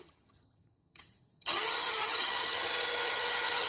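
Cordless drill starting up about one and a half seconds in and then running steadily at speed, turning a 7/8-inch line boring bar, with a steady motor whine.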